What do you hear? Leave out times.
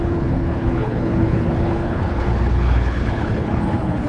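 Steady city street traffic: the engines and tyres of passing vehicles, with a low engine drone running underneath.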